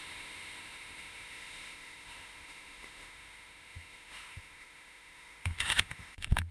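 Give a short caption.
Sea water washing around a kayak's hull in small surf.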